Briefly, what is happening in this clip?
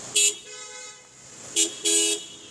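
Car horn honking three short toots, the third a little longer than the first two, over steady street traffic noise.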